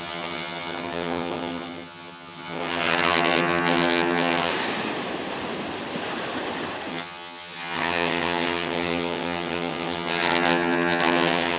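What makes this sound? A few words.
ocean waves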